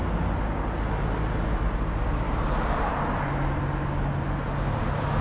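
Street traffic beside the curb: a car passing, its noise swelling about two and a half seconds in, then a steady low engine hum near the end over a constant low rumble.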